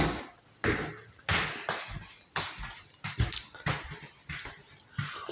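A series of irregular thumps and knocks, roughly one to two a second, each fading quickly.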